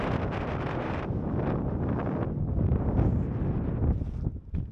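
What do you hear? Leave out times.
Wind buffeting the microphone.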